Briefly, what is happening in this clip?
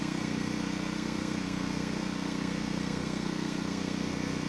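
Pressure washer's small engine running steadily.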